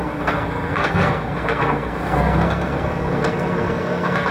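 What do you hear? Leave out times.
JCB 3CX backhoe loader's diesel engine running steadily as the machine works. A few sharp knocks come through.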